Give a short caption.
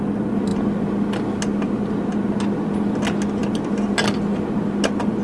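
Light, irregular clicks and taps of small parts being handled as wire is pulled out through a hurricane lantern for fitting a solar LED light, over a steady low hum.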